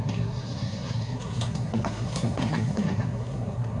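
A few light clicks and knocks of dried bottle gourds being handled and set down, over a steady low hum.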